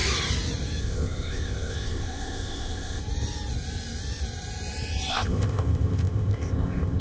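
FPV quadcopter motors whining, their pitch wavering up and down with the throttle, then stopping abruptly with a click about five seconds in. A steady low rumble lies underneath.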